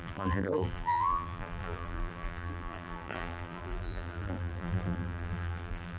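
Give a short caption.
Outdoor background.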